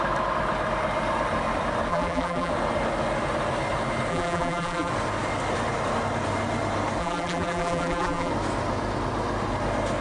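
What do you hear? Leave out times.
Volvo FH540's 13-litre straight-six diesel engine idling steadily.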